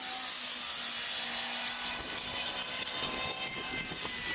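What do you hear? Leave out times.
A rally car's engine running hard as the car pulls away along the stage, over a loud rushing noise.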